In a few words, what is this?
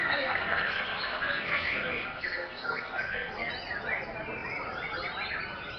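songbird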